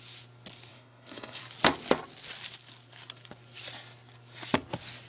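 Hands handling a cardboard collector's box and DVD cases: rustling and sliding, with a few sharp clicks and knocks, two about two seconds in and two more near the end.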